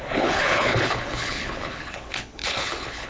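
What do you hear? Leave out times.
Paper pages of a paperback colouring book turned by hand: a short rustle.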